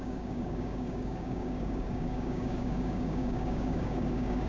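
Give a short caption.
A steady low hum over a soft noise haze, slowly growing louder.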